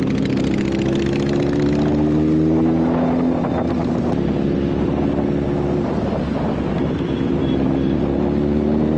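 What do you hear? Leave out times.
Kawasaki Z800's inline-four engine under way, its pitch climbing steadily and dropping back at each gear change.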